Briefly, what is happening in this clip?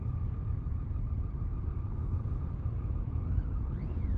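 Riding noise from a motorcycle-mounted camera in slow motorway traffic: a steady low rumble of engine and wind.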